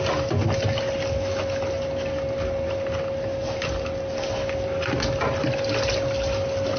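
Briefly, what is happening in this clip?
Plastic food containers being hand-washed in a soapy sink.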